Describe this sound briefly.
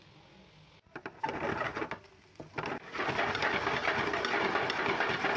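Cooked rice being stir-fried in a steel pan: it opens with a short rush as the rice is tipped into the hot oil.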